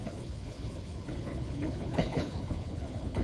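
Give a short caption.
A train running on the rails, its wheels clacking over rail joints in a quick, uneven series of clicks.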